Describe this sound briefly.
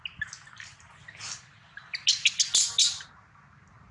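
Baby macaque crying.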